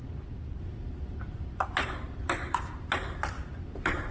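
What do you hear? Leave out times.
Table tennis ball clicking off paddles and the table during a rally.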